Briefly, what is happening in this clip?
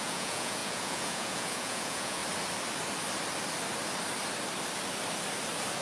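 Whitewater river rapids rushing: a loud, steady wash of fast water that does not change.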